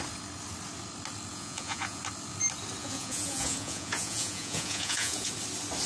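Indoor background noise: a low steady hum with scattered sharp clicks and knocks, and one short high beep about two and a half seconds in.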